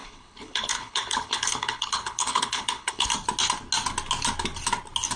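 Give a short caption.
Wire whisk beating a wet gram-flour batter in a stainless steel bowl.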